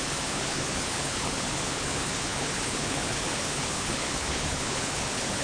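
Steady, even hiss of recording noise with no other events: the open microphone's background static between the narrator's remarks.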